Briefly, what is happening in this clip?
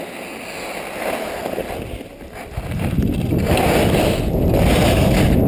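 Wind rushing over a GoPro's microphone and skis scraping across hard, icy snow on a downhill run.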